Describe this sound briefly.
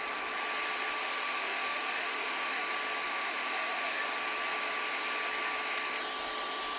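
Matsuviva electric cooling fan running at speed: a steady rush of air with a steady whine from the motor.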